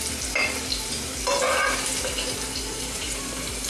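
Metal utensil scraping and clinking against a saucepan as cooked diced potatoes and bacon are served onto a plate, with two sharp clinks about half a second and one and a half seconds in.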